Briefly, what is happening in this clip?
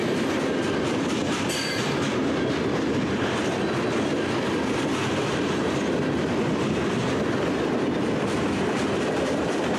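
Freight cars of a Canadian National train rolling past, steel wheels running over the rails.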